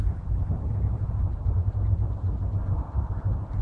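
A steady low rumble of background noise, with no distinct snip standing out.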